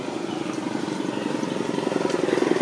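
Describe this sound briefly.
A small engine running steadily, slowly getting louder.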